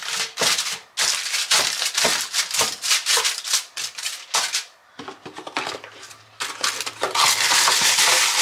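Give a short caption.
Aluminium foil crinkling and crackling as it is pressed, folded and smoothed into a metal baking pan.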